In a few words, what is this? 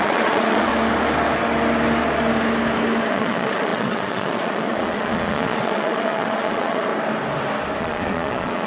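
concrete mixer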